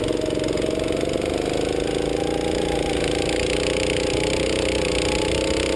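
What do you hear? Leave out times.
Go-kart engine running hard, its pitch rising and falling as the throttle opens and closes through the corners.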